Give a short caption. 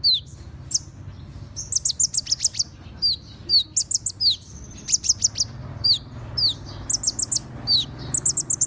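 Van Hasselt's sunbird (purple-throated sunbird) calling.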